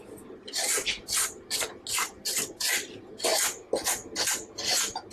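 Silicone spatula scraping thick cake batter off the sides of a stainless steel stand-mixer bowl, in quick repeated strokes about three a second, starting about half a second in.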